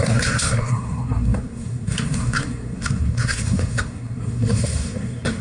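A cardboard toy box and a folded paper instruction sheet being handled, giving scattered light clicks and paper rustles. Twice, about half a second in and again near the end, a faint falling call sounds in the background.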